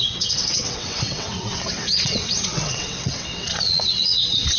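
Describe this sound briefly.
Male blue-and-white flycatcher singing.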